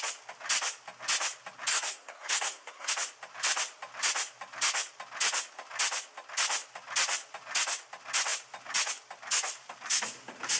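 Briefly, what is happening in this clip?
Ayase Seiki AS-2D3 two-die, three-blow cold header running.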